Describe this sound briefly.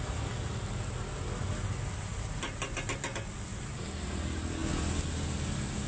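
Beef burger patties sizzling on a flat-top griddle, over steady road traffic with car and motorbike engines passing.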